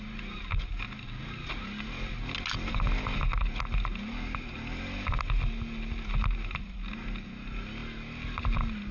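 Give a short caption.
Can-Am Outlander 500 XT quad's V-twin engine working hard on a climb, its revs rising and falling over and over with the throttle. Frequent sharp knocks and rattles as the ATV bounces over roots and rocks.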